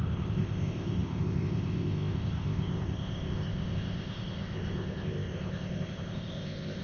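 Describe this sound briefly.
Bulldozer's diesel engine running at a steady speed, a constant drone with no revving.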